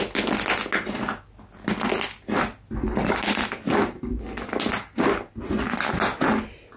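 Fluffy slime squeezed and kneaded by hand, crackling and popping in a string of irregular bursts, one with each squeeze.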